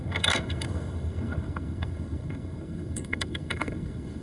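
Sharp clicks from handling a bolt-action rifle and its cartridges at the shooting bench: a pair of loud clicks about half a second in, then a quick run of lighter clicks about three seconds in.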